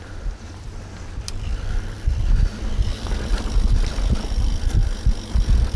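Mountain bike rolling over a dirt singletrack, heard from a handlebar-mounted camera: wind buffeting the microphone and the tyres and bike jolting over bumps. It gets louder and bumpier from about two seconds in.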